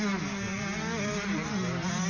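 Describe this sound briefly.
Several 125cc two-stroke motocross bike engines running together, heard from a camera mounted on one of the bikes. The throttles are blipped and feathered constantly, so the engine pitches keep rising and falling over one another.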